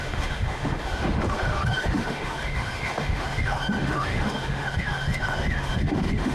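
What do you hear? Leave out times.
Sea-Doo personal watercraft engine running at low trolling speed, a steady low hum. A wavering high-pitched sound rises and falls above it, with light splashes and knocks. It starts after a short dropout.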